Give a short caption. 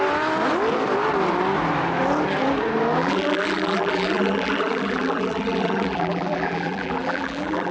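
Nissan Skyline R32's RB26 twin-turbo straight-six revving hard through a drift, its pitch rising and falling with the throttle over squealing tyres.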